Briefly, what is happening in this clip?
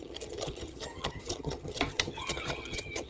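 Hands pressing and rolling soft bread dough into a loaf on a wooden table: faint sticky clicks and soft pats as the dough lifts off the palms and fingers.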